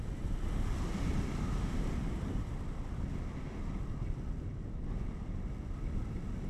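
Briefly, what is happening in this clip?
Airflow buffeting the camera's microphone in paraglider flight: a loud, steady rumble that swells and fades.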